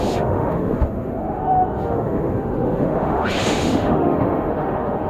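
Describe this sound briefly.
Whitewater rapids rushing loudly and steadily around a kayak, heard close up from the boat.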